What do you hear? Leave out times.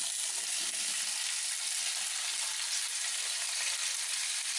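Chopped onion and vegetables sizzling in hot oil in a nonstick pan while being stir-fried with a spatula.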